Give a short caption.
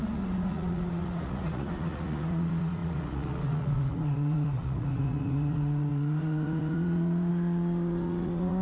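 Mitjet 2L race car's engine heard from inside the cockpit, loud and continuous. Its pitch climbs slowly under throttle and sags off into corners.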